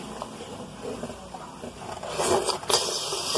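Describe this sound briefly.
Rustling and small clicks from handling close to the microphone.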